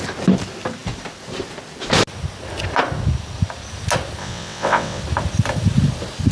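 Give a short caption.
Irregular knocks, clicks and clatter of someone moving about and handling things: an RV door being opened and the control knobs of a propane griddle being turned.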